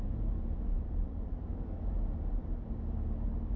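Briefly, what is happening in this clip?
A car driving along a city street, with a steady low rumble of road and engine noise heard from inside the cabin.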